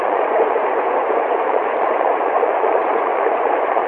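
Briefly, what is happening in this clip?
Small stream flowing over rocks, a steady, even rush of running water.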